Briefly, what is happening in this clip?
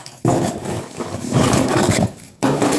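Cardboard mailing box being handled and shifted on a wooden tabletop.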